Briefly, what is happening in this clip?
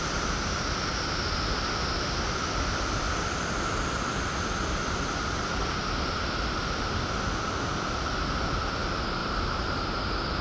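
Victoria Falls, the Zambezi plunging into its gorge: a loud, steady rush of falling water.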